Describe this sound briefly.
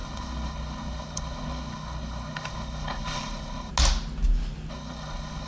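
Scattered computer keyboard keystrokes and mouse clicks over a steady low hum.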